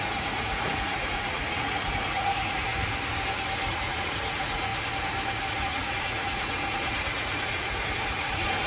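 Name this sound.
band saw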